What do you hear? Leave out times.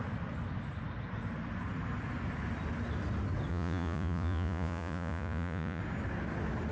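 Road traffic: a steady hum of cars, with several cars passing that swell and fade.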